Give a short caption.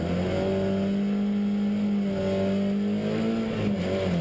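Saab 99 folkrace car's four-cylinder engine heard from inside the cabin, revving up and falling back again and again as it is driven hard in a race, over a steady rush of tyre and road noise.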